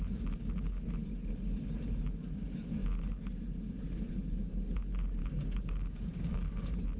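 Subaru rally car's flat-four engine running hard at speed, heard from inside the cabin, with loose gravel ticking and clattering against the underbody throughout.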